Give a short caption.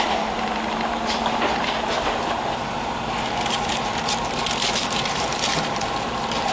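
Steady background hum and noise.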